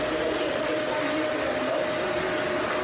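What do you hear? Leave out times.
Canister vacuum cleaner running steadily, its motor and suction making an even whooshing hum while the hose and wand are worked over the floor.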